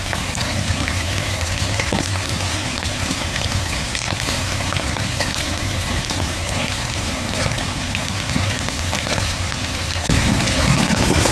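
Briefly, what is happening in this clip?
Steady rain with many sharp ticks of drops and fire crackle.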